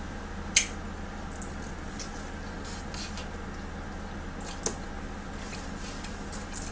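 Close-miked chewing and wet mouth sounds from eating a slice of pizza, a few short soft clicks scattered through, over a steady low hum.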